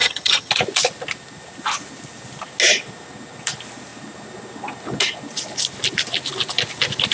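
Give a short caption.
Irregular, scattered clicks and taps of a Dell XPS 18 tablet's plastic back case being pressed down and worked with a small screwdriver while its corner screws are driven back in.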